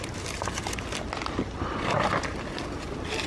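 Dry crinkling and crackling of leaf litter and a woven sack being handled, with scattered sharp clicks and a few short rustles, the longest about two seconds in.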